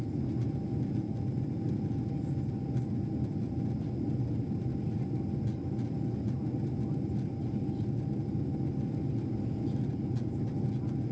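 Airliner cabin noise in flight: a steady low rumble of jet engines and airflow, with a thin steady tone above it.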